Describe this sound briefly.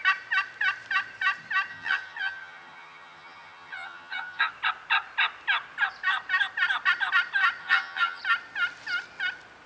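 Wild turkey yelping.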